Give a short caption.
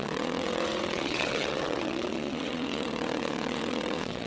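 Dirt bike engine running under a constantly changing throttle, its pitch rising and falling as it revs, with a steady rush of wind noise over the helmet-mounted microphone.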